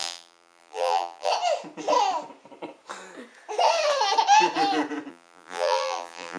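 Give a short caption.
An infant boy of a few months laughing in several bouts, with a sharp clatter just before the first laugh.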